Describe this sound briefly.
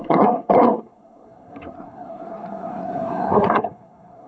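Electric propeller motors of a Waverunner Mark 3 bait boat, picked up through the water by an underwater camera under the hull: a steady whirr that breaks into a string of short bursts as the motors are pulsed.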